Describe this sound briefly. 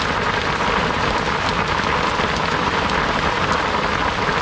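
Heavy rain pouring down steadily: a dense, even hiss with many small drop impacts on nearby surfaces.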